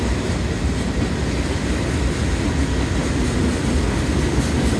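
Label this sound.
freight train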